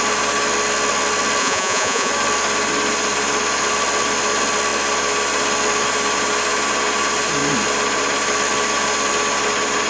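Steady hum and hiss of a running movie projector, with a few constant whining tones and no change in level.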